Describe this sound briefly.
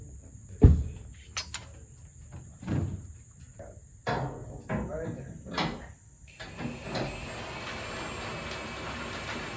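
Metal suspension and frame parts being handled, a run of sharp clanks and knocks.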